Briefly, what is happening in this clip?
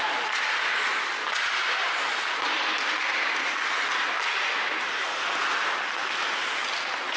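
Ice hockey play on a rink: a steady hiss of skates scraping the ice, broken by several sharp cracks of sticks striking the puck.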